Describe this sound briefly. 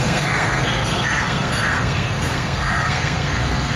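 Crows cawing, a series of short harsh calls repeated irregularly throughout, over a steady low background rumble.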